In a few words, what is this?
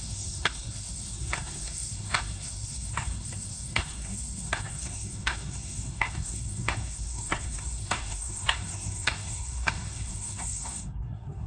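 toy robot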